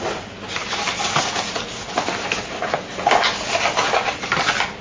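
Rustling and crinkling of packaging being handled, in irregular short rustles and clicks as items are moved around and taken out of a box.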